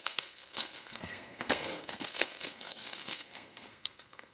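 Thin plastic packaging crinkling and rustling as it is handled, with small clicks of hard plastic parts; the rustling dies down near the end.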